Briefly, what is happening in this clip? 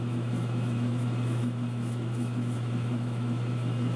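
Steady low machine hum from running shop equipment.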